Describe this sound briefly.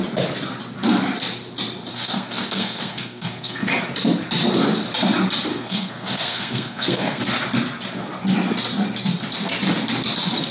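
Two small dogs' claws clicking and skittering rapidly on tile and wooden floors as they chase each other, with low play noises from the dogs mixed in.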